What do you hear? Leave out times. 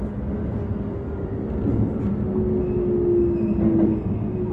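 Keikyu electric train running, heard from inside the front car: wheels knocking over rail joints and points as it nears a station.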